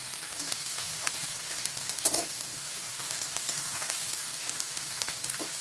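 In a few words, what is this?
frying food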